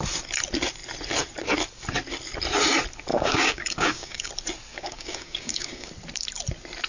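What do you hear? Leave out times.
Close-miked crunching and chewing of hard-shell corn tacos, the brittle shells cracking between the teeth.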